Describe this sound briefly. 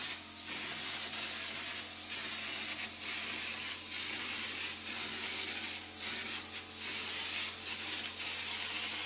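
Drywall hopper gun spraying orange-peel texture mud.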